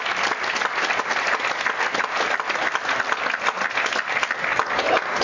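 Audience applauding with dense clapping.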